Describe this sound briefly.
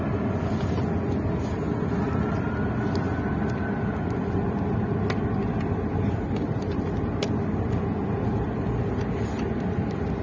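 Steady low rumble of a harbour as a large oil/chemical tanker under way heads out to sea.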